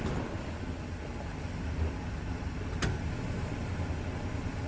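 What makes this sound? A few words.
motorhome engine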